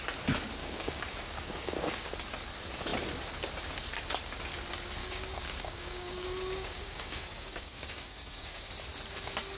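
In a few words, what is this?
insects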